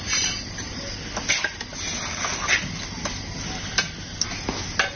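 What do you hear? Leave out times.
Stainless steel bowls and utensils clinking and knocking again and again as food is handled and mixed by hand, over a steady hiss.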